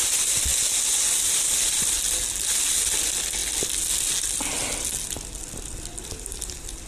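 Plastic bag worn as a glove crinkling and rustling as a fistful of wet grated radish is squeezed to wring out its water. The rustling is strongest in the first few seconds, then fades and dies down after about five seconds.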